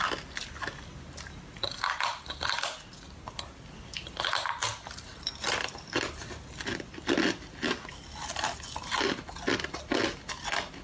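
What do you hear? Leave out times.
Hard clear ice being bitten and chewed: a steady run of sharp, irregular cracks and crunches as teeth snap pieces off a large slab and grind them up.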